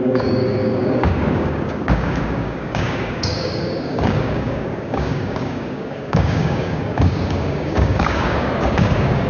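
Sports shoes landing on a wooden sports-hall floor as athletes jump over a row of low hurdles: a series of unevenly spaced thuds.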